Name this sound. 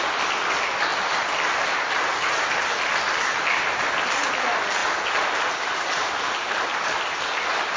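applause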